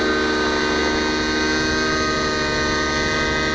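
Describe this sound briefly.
Nitro-powered JR Vibe RC helicopter with an O.S. glow engine running steadily at flying speed while it hovers low over grass, a whine of several steady pitches together.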